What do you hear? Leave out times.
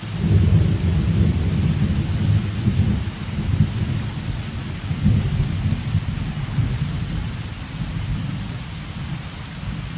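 Steady rain with rolling thunder. A low rumble dies away.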